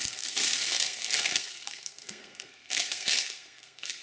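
Plastic snack wrappers and packaged food crinkling as they are picked up and shuffled by hand, in two bursts with a short pause between.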